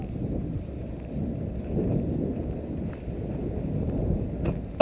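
Deep, uneven rumble of wind buffeting and handling noise on a body-worn camera's microphone while walking, with a sharp knock just before the end.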